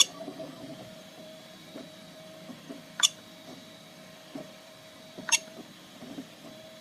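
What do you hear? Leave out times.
Ultimaker 2 3D printer running mid-print, its stepper motors giving a steady whine over an uneven low buzz as the print head moves. Six sharp clicks come at irregular moments from the front-panel control knob being pressed to move through the menu.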